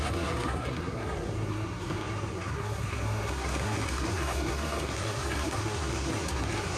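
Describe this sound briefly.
VS-2260 plastic shredder running under load, chewing lumps of plastic into flakes: a steady low machine drone with frequent small cracks and clicks of plastic being cut.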